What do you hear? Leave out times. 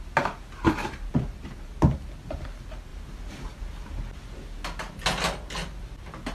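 Plastic skincare bottles, tubes and jars being handled and set down on a shelf.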